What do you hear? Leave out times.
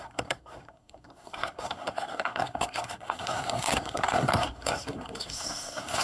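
Hands working at a small plastic BotBots toy pod, trying to pry it open: a stream of clicks, taps and scrapes of hard plastic with some crinkling.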